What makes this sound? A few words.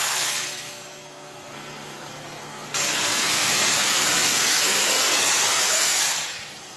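noise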